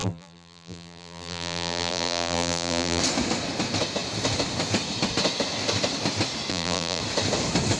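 Express passenger train passing close by, wheels clattering over the rail joints under a steady rush of noise. It swells in loudness from about one and a half seconds in as the locomotive reaches the crossing, and stays loud as the coaches go by.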